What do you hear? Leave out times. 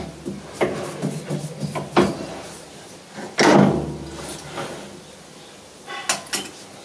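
Scattered clicks and knocks of tools and workpiece being handled.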